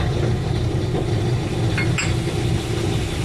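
Steady low rumble of a gas stove burner under a pan of milk that has just come to the boil. Two light clicks sound, one just after the start and one a little past one and a half seconds in.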